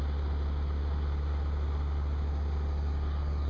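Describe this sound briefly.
Light propeller plane's engine droning steadily as heard inside the cabin in flight.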